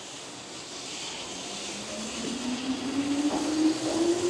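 Keihan 8000 series electric train pulling away and accelerating. Its traction motors give a whine that rises steadily in pitch as the train gathers speed, growing louder, with a few sharp wheel knocks over the rails near the end.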